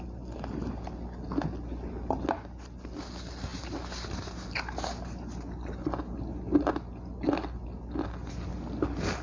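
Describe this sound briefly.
Biting, crunching and chewing of crispy fried chicken.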